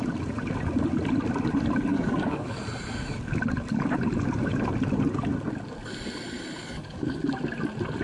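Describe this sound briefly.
Scuba diver breathing through a regulator underwater.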